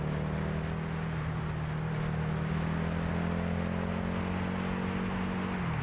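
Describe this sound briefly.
Road vehicle's engine running at speed on an open road.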